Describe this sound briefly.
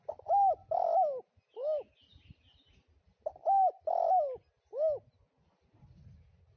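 Spotted dove cooing.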